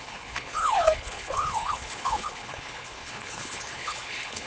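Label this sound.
dog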